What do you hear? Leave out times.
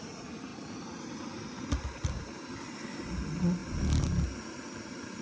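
Lightweight BRS-3000T-style canister gas stove burning under a pot of water with a steady hiss.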